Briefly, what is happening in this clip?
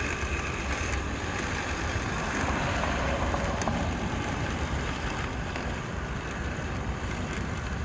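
Robotic lawn mower running as it drives slowly through overgrown grass on its perimeter run.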